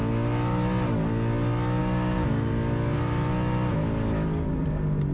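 Twin-turbocharged Ford Coyote 5.0 V8 of a 2019 Mustang GT at full throttle down a drag strip, heard from inside the cabin at about 15.5 psi of boost. The engine pitch climbs and drops back at each automatic upshift, four times, then the engine eases off over the last two seconds as the driver lifts.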